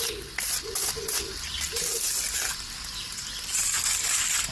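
Chopped onion frying in oil in a pan, with a faint sizzle and irregular sharp crackles and pops, most of them in the first two seconds.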